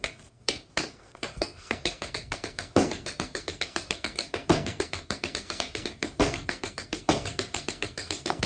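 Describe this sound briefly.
Tap shoes on a wooden stage floor.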